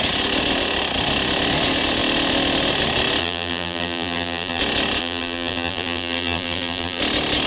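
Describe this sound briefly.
Enduro dirt bike engine running under load on a rough trail climb, the revs rising and falling with the throttle.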